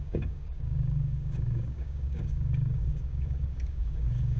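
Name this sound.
outboard motor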